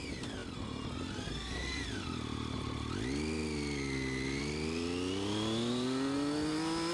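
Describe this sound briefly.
Triumph Street Triple R's inline three-cylinder engine under way, revs climbing and falling several times as the rider accelerates, shifts and rolls off through the bends.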